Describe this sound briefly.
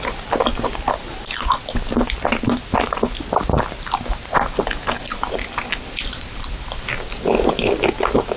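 Close-up chewing of cream puffs topped with whipped cream and chocolate chips: a dense run of wet mouth smacks and clicks with small crunches.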